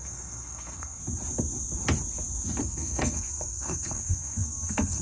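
Steady high-pitched insect chorus, such as crickets, shrilling without pause. From about half a second in, irregular knocks and clunks come every half second or so.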